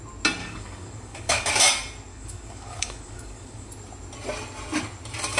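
A metal cooking utensil knocking and scraping against a pan: a few separate clinks and short scrapes, the longest and loudest about one and a half seconds in.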